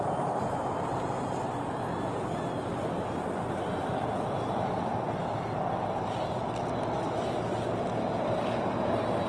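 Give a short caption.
Shallow meltwater stream rushing, with the whine of RC crawler trucks' electric motors and drivetrains and their tyres splashing through the water.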